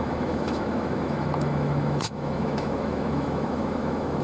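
A freight train's rumble on the rails as it moves away, a steady low noise with a faint hum. A single sharp click cuts through about two seconds in.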